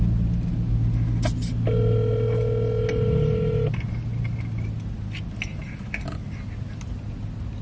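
A phone call's ringback tone from a smartphone speaker: a steady two-second ring about two seconds in, then a four-second pause, then the next ring starting near the end, over a low steady hum. The call rings unanswered.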